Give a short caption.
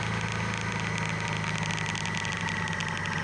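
Vehicle engine running on the move, with a steady high whine above the engine note.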